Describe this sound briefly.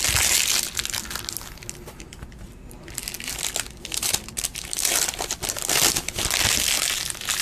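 Foil trading-card pack wrappers crinkling and tearing as packs of 2016-17 Panini Excalibur basketball cards are ripped open by hand. The cards are also being handled.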